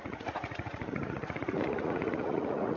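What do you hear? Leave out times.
Motorcycle engine running steadily with wind buffeting the microphone, the wind swelling and easing several times.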